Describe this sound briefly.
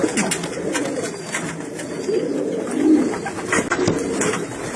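Racing pigeons cooing continuously in a small wooden loft, their low warbling coos overlapping throughout.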